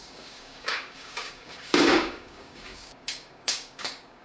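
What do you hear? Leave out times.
Irregular taps, knocks and sharp clicks of hands and objects on a wooden school desk, with a foam pool-noodle sword and plastic hard hat being handled.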